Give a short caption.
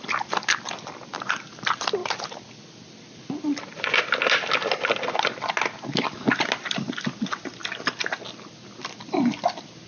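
English bulldog crunching and chewing dry kibble from its bowl, in bouts of rapid crackly crunches broken by brief pauses.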